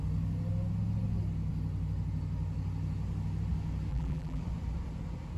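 Car engine and road rumble heard from inside the cabin of a moving vehicle: a steady low hum with a continuous rumble of tyres on the road.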